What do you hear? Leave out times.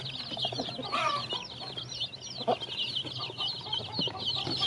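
A brood of chicks peeping without pause in rapid high chirps.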